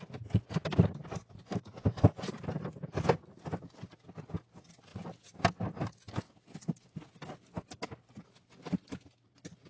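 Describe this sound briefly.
Thin copper refrigerant tubing being pulled and worked out of broken foam insulation in a refrigerator's sheet-metal liner.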